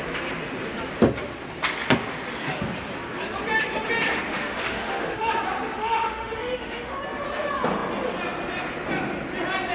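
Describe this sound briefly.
Indistinct voices in an ice hockey arena.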